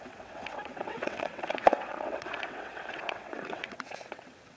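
Irregular crunching and crackling of footsteps on snow, with a sharp click about two seconds in.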